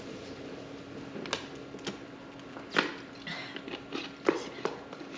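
Thin plastic water bottle crackling and clicking as it is handled and its screw cap is turned back on: a handful of sharp cracks, the loudest about three seconds in, with a brief rustle after it, over a low steady hum.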